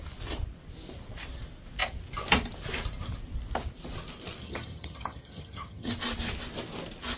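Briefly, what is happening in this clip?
Hand saw cutting wood in two long runs of steady back-and-forth strokes.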